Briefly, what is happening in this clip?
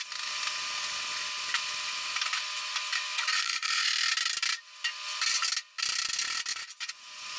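Metalworking on the steel outer skin of a 1963 Chevrolet C10 door: a long sanding block rasps steadily across the panel, broken by frequent sharp taps of a body hammer on a dolly. The work is smoothing out the waves left in a newly welded bottom patch panel.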